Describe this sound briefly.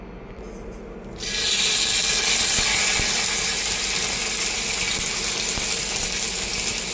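Marinated rupchanda fish steaks sizzling in hot oil on a flat tawa.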